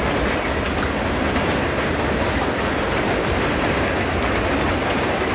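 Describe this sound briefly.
Freight train cars (tank cars, boxcars and covered hoppers) rolling steadily past: continuous wheel-on-rail rumble with clickety-clack over the rail joints.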